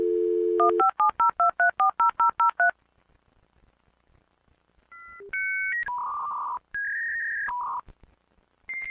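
Dial-up modem connecting over a phone line. A dial tone sounds for about a second, then a rapid string of touch-tone digits is dialed. After a short pause, from about five seconds in, the modem's handshake begins: a run of steady beeps and noisy screeching tones.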